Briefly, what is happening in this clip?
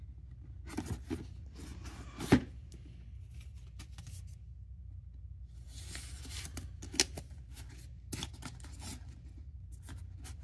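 Paper card and cardboard slipcase being handled: rustling and scraping, with several sharp knocks as plastic VHS cassette cases are slid into the box-set sleeve and knock against it.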